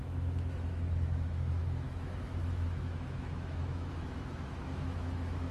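Car engine idling steadily with a low rumble.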